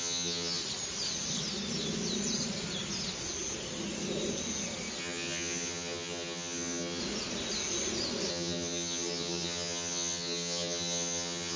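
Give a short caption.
Summer forest ambience by a pond.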